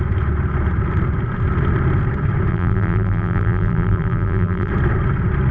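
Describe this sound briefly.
Ultralight aircraft's engine and propeller running steadily while the plane taxis on a grass strip.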